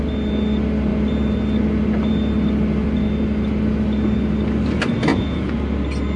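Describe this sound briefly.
Excavator engine running steadily, heard from inside the cab.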